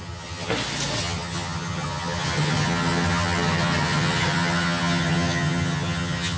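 A passing motor vehicle's engine, a low hum with road noise that builds over the first few seconds and eases off near the end. A sharp click comes about a second in and another near the end.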